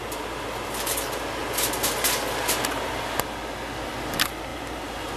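A steady hiss of room or fan noise with a few short crinkles and clicks scattered through it, from the plastic wrap over a bowl of fried chicken livers being handled.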